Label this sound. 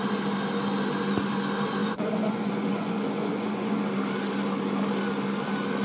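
pan stirrer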